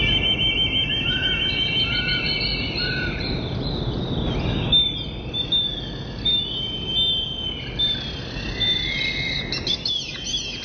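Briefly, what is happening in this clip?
Birds calling.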